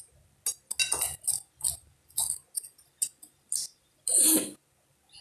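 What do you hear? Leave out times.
Eating noises from raw bitter gourd.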